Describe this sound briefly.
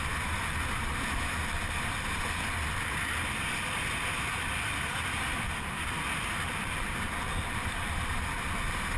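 Steady wind noise buffeting the microphone over a constant low rumble, as of a bicycle riding around the velodrome track.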